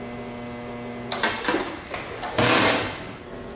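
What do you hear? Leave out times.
Aluminum sheet being worked through a hand-cranked bead roller, with a few sharp clicks and knocks from the sheet and rollers over a low steady hum.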